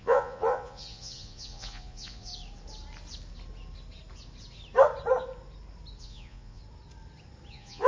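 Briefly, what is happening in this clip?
Puppies giving short, sharp barks, mostly in quick pairs, seven in all.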